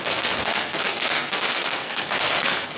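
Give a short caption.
Ground fountain firework spraying sparks, giving off a loud, dense crackle of many small pops in quick succession.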